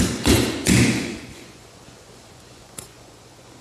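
A hand knocking on a silicone pop-it fidget toy and the table under it: four quick sharp taps in the first second, the last one trailing off. It then goes quiet, with one faint tick about three seconds in.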